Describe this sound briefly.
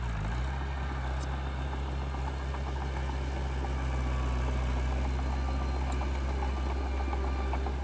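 Heavy diesel engine of earthmoving machinery running steadily.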